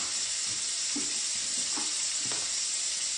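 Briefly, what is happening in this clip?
Kitchen tap running into the sink while hands are washed under it.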